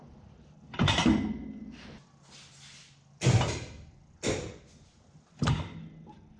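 Four heavy metal clunks, unevenly spaced, each with a short ring: a Ford 9-inch third member being shifted and pushed into the axle housing.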